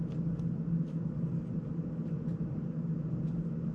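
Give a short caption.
Steady low hum under faint, scattered small clicks of a precision screwdriver and metal screws being worked on a small FPV drone's frame.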